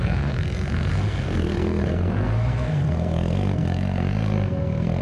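Off-road motorcycle engines running and revving, their pitch rising and falling.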